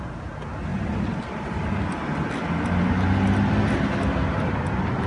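A motor vehicle's engine running with a low, steady hum that grows louder from about half a second in, then holds steady.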